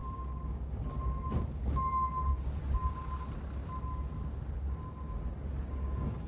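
Small manual car's engine running at low speed, a steady low rumble heard from inside the cabin, with a couple of knocks about one and a half seconds in. A repeating high beep, about one a second, sounds over it and stops near the end.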